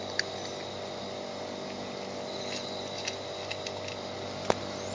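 A cat crunching dry kibble from a plate: a handful of short, sharp crunches scattered through, the loudest two near the end, over a faint steady hum and insect chirping.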